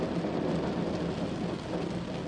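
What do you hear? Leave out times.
Heavy rain falling on a car, a soft steady patter that slowly fades out.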